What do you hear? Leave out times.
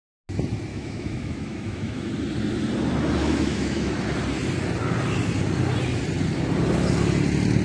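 Road traffic: motor vehicles passing on a village road.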